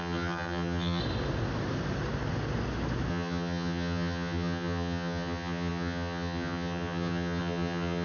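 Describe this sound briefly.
Outdoor background ambience.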